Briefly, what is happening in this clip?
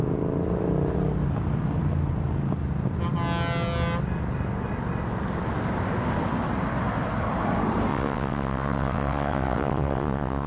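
Heavy trucks and cars driving past.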